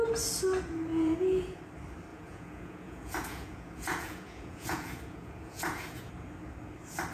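A brief wordless vocal sound at the start, then a knife cutting tomato slices against a wooden cutting board: five sharp chops, roughly a second apart.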